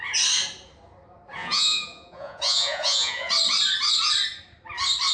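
Rainbow lorikeets screeching loudly: a run of harsh, grating calls in short bursts, coming thick and fast in the middle of the stretch.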